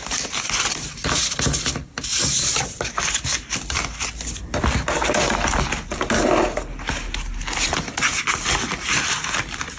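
Paper banknotes and a paper card rustling and crinkling as they are handled and slid into a plastic binder pocket, with scattered light clicks and taps.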